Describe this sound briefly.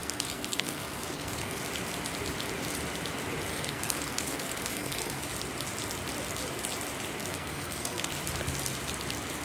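Heavy rain falling steadily: a dense, even hiss with many small drop ticks.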